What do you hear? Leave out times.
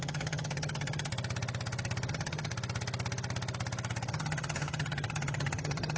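Small red ride-on mini tractor's engine running steadily under load as it pulls a disc plough through wet soil.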